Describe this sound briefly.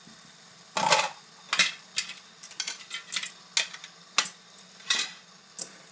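Fidget spinners being picked up, set down and flicked into spin on a mat.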